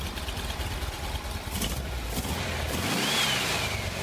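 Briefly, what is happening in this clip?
Air-cooled flat-four engine of a 1969 VW Type 2 bus running on its first start after restoration. It idles steadily.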